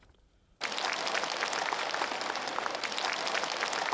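Crowd applauding, dense many-handed clapping that starts suddenly about a second in and keeps an even level.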